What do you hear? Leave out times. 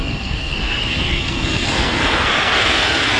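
F-16 fighter jet engine running on the ground.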